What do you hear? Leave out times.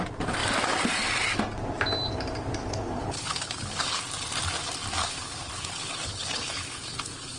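Minced pork sizzling as it fries in a pan.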